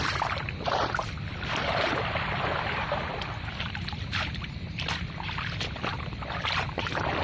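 A person wading in waders through a shallow pond and sweeping a dip net through the water: irregular splashing and sloshing, in short uneven bursts.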